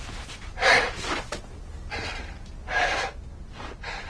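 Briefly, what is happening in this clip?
A man breathing heavily in ragged gasps, about four or five breaths.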